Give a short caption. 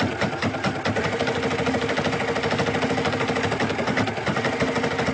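Bernina 790 embroidery machine stitching continuously.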